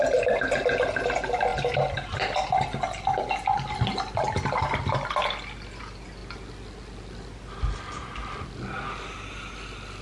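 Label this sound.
liquid pouring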